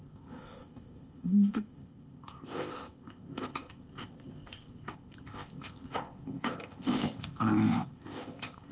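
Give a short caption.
A person eating ramyeon noodles and dumplings close to the microphone: chewing and wet mouth sounds with scattered sharp clicks and a few louder short bursts.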